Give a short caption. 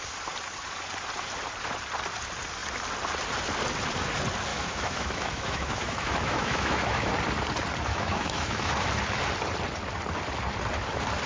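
A Lexus ES on snow chains driving through wet slush and puddles: a steady rushing noise of the tyres.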